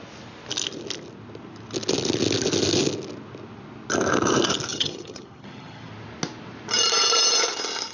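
Dry dog kibble rattling as a plastic scoop digs into a plastic bin of it and the pellets are poured, in three bursts of about a second each, with a few sharp clicks between them.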